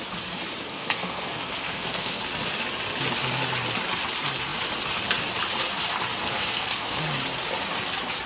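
Water falling from a small artificial waterfall onto rocks, a steady splashing rush that is a little louder in the middle.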